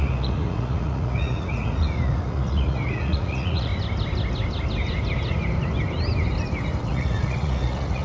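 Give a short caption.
Several small birds chirping and trilling continuously over a steady low background rumble.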